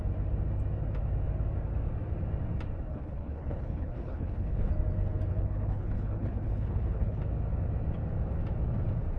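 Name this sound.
truck engine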